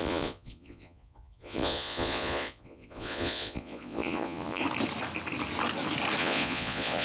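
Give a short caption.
Chopsticks stirring and lifting instant noodles out of thick tteokbokki sauce, with soft wet squelching and dripping.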